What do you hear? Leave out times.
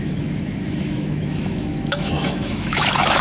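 Lake water sloshing and dripping as a mesh keep net holding live fish is lifted out of the water.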